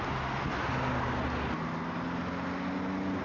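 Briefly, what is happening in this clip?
Cars passing on a motorway with engines running over tyre and road noise, a red Ferrari 458 Spider among them.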